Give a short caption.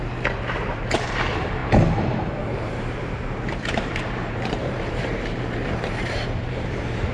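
Ice skate blades scraping and gliding on rink ice.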